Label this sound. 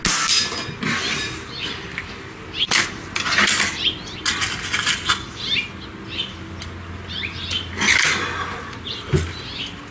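air rifle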